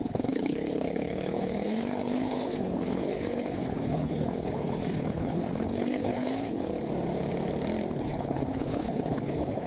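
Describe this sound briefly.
Off-road dirt bike engine running hard, its pitch rising and falling again and again as the throttle opens and closes.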